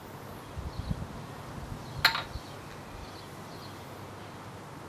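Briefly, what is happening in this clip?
Wooden maple kendama.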